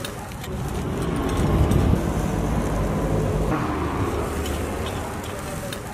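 Marinated meat skewers sizzling over a charcoal grill, with scattered crackles and spits from the coals over a steady low rumble.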